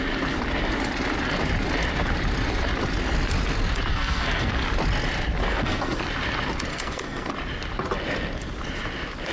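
Mountain bike riding along a packed dirt trail: steady tyre noise on the dirt with a low rumble of wind on the microphone, and a few sharp clicks and rattles from the bike in the second half.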